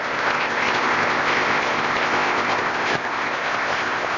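A large audience applauding, swelling up at the start and then holding steady.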